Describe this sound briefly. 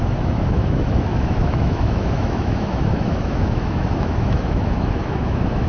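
Ocean surf breaking and washing up over flat sand, a steady low rush, with wind buffeting the microphone.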